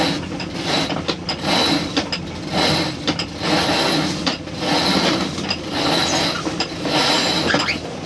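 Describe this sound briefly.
Sailboat winch being cranked by hand to haul in a line for the headsail.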